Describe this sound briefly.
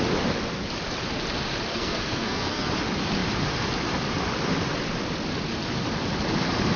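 Sea waves washing against the rocky shoreline, a steady rushing that swells louder a few times, with some wind on the microphone.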